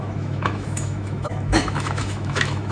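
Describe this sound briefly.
Brownie-mix packet shaken and tapped over a glass mixing bowl to empty out the last of the powder.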